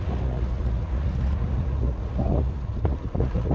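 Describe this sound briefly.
Wind buffeting the microphone of a camera on a moving bicycle, a steady low rumble.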